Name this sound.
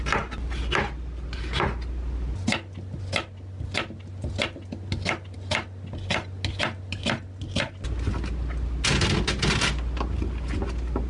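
knife chopping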